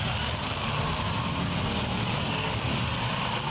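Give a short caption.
Several V8 demolition-derby cars running at once, their engines revving up and down in a loud, continuous mix.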